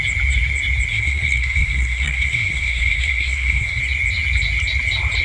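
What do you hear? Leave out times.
Night insect chorus: a steady high-pitched trill with pulsing chirps above it, over a low rumble.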